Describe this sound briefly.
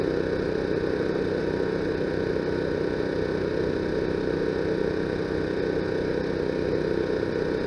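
A steady, unvarying engine hum.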